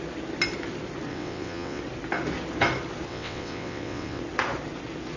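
Spatula stirring a pan of simmering vegetable gravy, with about five light knocks and scrapes against the frying pan over a steady bubbling hiss.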